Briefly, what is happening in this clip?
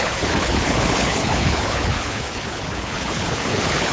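Small wind-driven waves washing onto a sandy beach in a steady rush, with wind buffeting the microphone in low gusts.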